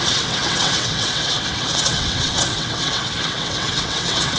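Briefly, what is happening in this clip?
Steam wand of a Bellman CX-25P stovetop espresso maker hissing and crackling steadily in a stainless pitcher of milk, frothing it into thick foam.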